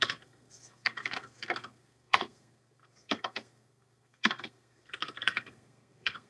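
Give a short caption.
Typing on a computer keyboard.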